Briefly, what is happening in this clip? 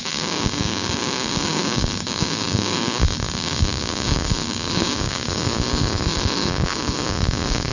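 Wire-feed welder arc welding a steel support bracket onto a steel lawn-mower deck.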